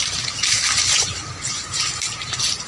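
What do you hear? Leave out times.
Dry leaves and twigs rustling and crackling, as from stepping or pushing through dry bamboo litter.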